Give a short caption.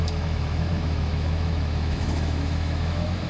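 Komatsu backhoe loader's diesel engine running steadily as it digs wet beach sand, with a few sharp clanks now and then.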